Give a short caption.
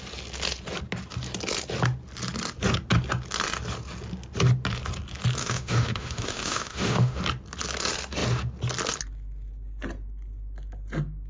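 Hands squeezing, stretching and poking slime, making runs of crackling, crinkling and tearing sounds in quick bursts.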